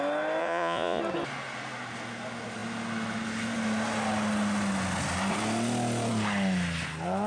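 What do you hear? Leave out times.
BMW rally car engines, two cars one after the other, being driven hard through a hairpin. The engine note climbs and drops again and again as the cars accelerate, lift off and change gear.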